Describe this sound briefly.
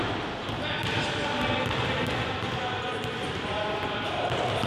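Basketball bouncing on a hardwood gym floor in irregular thuds, with indistinct voices in the gym.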